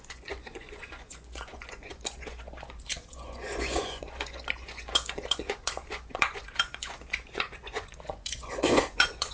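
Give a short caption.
Eating sounds: spoon and chopsticks clicking and clinking against the hot pot and bowl, with wet slurping of brothy bulgogi hot pot and glass noodles and some chewing.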